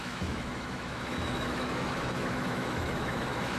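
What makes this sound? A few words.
vehicle engine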